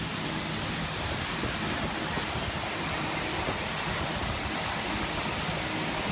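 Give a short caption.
Motorboat running at speed: wind rushing over the microphone and the wake churning behind the stern, with a steady engine hum underneath that comes and goes.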